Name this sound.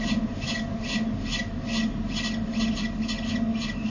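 bird chicks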